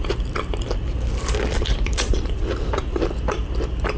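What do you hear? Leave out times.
Close-miked crunching bites and chewing of crispy breaded fried chicken.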